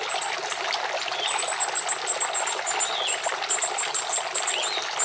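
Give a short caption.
Garden water fountain trickling steadily.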